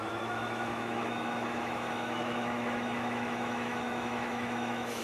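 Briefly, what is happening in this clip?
SEBO Automatic X10 upright vacuum cleaner running with a steady motor hum, while its red bag-check warning is lit; that light signals a full dust bag or a clog in the base.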